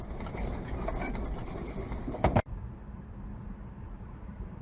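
Vehicle driving noise from a truck cab, a dense low rumble with a short, sudden loud sound about two and a half seconds in. Then quieter, steady road noise from a car.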